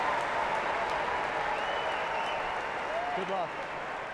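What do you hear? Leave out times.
Audience applauding and cheering after a live a cappella performance, with a few shouts and whoops over the clapping; the applause gradually grows quieter.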